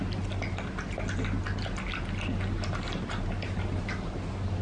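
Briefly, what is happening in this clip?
A pug puppy lapping water from a ceramic bowl.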